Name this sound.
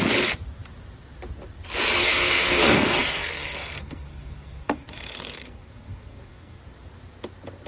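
cordless drill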